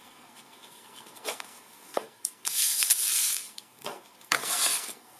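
Handling noise from a folding knife with grippy textured G10 scales: a couple of sharp clicks, then two rasping rubs of hands against the handle, about a second apart.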